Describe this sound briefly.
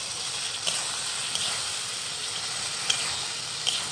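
Mashed potato and pointed gourd paste sizzling in hot mustard oil and masala in a metal wok. A metal spatula stirs it, scraping and clinking sharply against the pan many times.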